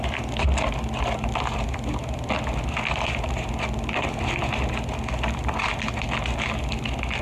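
Small objects and papers being handled and moved about on a desk close to the microphone: a run of irregular clicks, light knocks and rustles.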